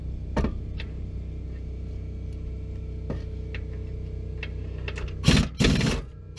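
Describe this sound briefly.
Air wrench running bell housing bolts into a car's transmission bell housing in a series of short bursts, with a steady low mechanical hum underneath.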